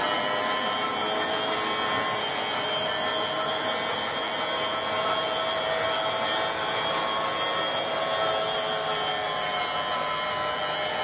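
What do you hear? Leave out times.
Model steam turbine locomotive running under about 100 psi of steam: its 60 mm single-wheel steam turbine and 36:1 gearbox give a steady high whine, several tones drifting slightly in pitch, over the hiss of escaping steam.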